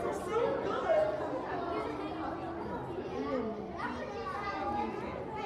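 Overlapping chatter of several people talking at once, children's voices among them, with no single voice clear.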